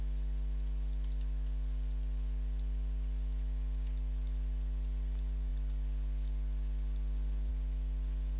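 Steady low electrical hum, a mains-frequency buzz with its overtones, with a few faint clicks over it.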